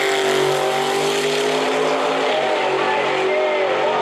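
Drag-race launch: a compound-turbocharged, nitrous-fed 4.5-litre diesel ute and a second car run at full throttle down the strip, their engine note held high and steady.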